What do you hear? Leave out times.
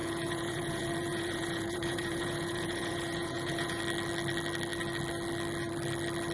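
Pulsed laser ablation of a gold target under water: a steady buzz with a fine, rapid crackle as the laser pulses strike the metal and throw off gold nanoparticles.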